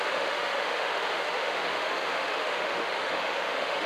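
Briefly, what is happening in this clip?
Ocean surf breaking on a sandy beach, a steady wash of wave noise.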